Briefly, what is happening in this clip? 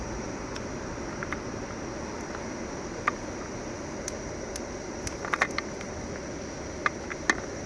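Shellfish cooking in a pot over a camp burner: a steady hiss with scattered sharp clicks and pops, several in quick clusters.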